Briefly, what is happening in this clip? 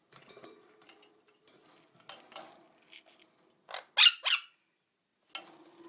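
Parrot screeching.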